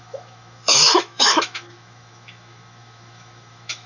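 A person coughing: a short fit of two or three coughs about a second in.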